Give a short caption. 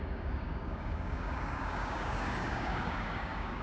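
Union Pacific freight train rolling past at speed: a steady rumble of tank cars on the rails.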